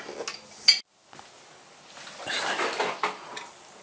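A single sharp knock about a second in, then about a second of metal scraping and rustling as tongue-and-groove pliers (channel locks) are set on the rusted threaded drain pipe.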